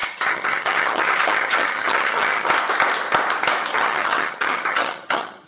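Audience applauding: many hands clapping densely, dying away about five seconds in.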